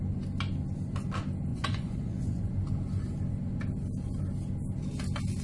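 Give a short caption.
A metal spoon clinking against a stainless steel bowl as spice powders are tipped in, about half a dozen sharp clinks, over a steady low hum.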